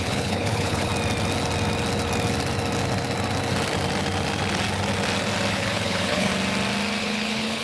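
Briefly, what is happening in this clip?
Supercharged engine of a modified 2WD pulling truck running while hooked to the sled, revving up with a rising pitch.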